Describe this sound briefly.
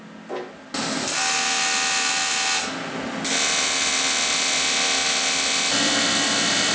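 Steady harsh buzz of an arc welding aluminum.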